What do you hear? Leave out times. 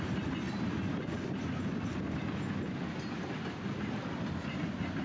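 Loaded freight hopper and gondola cars rolling past on steel wheels: a steady rumble with clickety-clack over the rail joints and sharp clanks and squeaks.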